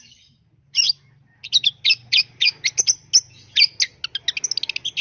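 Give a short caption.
Long-tailed shrike (cendet) singing a fast, varied stream of sharp chirps, rapid note trains and gliding whistles.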